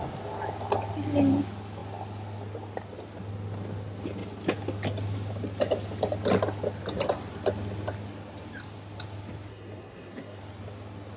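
Fallow deer buck grazing at close range: an irregular run of crisp clicks and crunches as grass is torn and chewed, busiest about four and a half to seven and a half seconds in, over a steady low hum.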